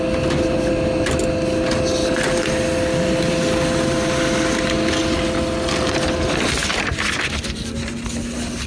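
HP Laser MFP laser printer printing a page: its motors run with a steady hum and a few clicks, stopping about six and a half seconds in. This is followed by a short rustle of paper as the printed sheet is handled.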